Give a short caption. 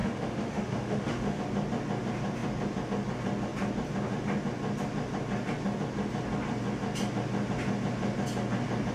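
Steady machine-like hum with several constant low tones, unchanging throughout, with a few faint scattered ticks.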